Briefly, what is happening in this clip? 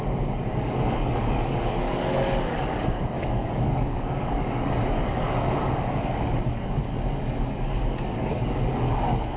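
Mercedes-Benz CLA250 heard from inside the cabin while driving: its turbocharged four-cylinder engine running with a steady low drone under constant tyre and road noise.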